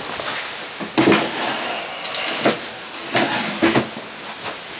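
Someone rummaging while searching for misplaced items: about four light knocks and bumps a second or so apart.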